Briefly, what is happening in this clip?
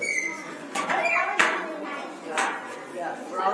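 Repeated clinks and clatters of small hard objects being handled and set down, mixed with children's murmured chatter.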